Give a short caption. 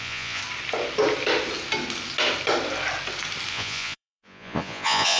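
Onion and capsicum pieces sizzling in hot oil in a frying pan while a metal spoon scoops them out, knocking against the pan a few times.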